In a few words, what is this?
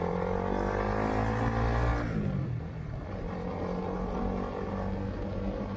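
motorcycle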